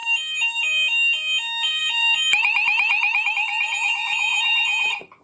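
Fire alarm sounders in alarm after a manual call point test, sounding a two-tone alternating tone that changes about two and a half seconds in to a fast repeating sweep. The alarm cuts off suddenly near the end.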